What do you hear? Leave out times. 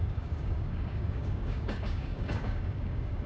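Passenger train hauled by an EP1M electric locomotive pulling into the station: a steady low rumble.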